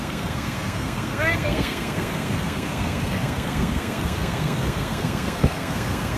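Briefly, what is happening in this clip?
Steady wind and surf noise, with no single event standing out.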